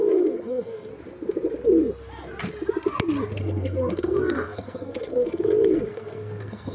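Andhra high flyer pigeon cooing over and over, a string of short coos at roughly one a second, the bow-coo of a male in display. The sound cuts off just before the end.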